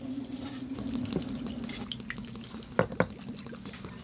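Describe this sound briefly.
Glass jar of pickled onions being handled: a few sharp clinks and knocks of glass and lid, and liquid sloshing in the jar as its lid is twisted. A steady low hum runs underneath.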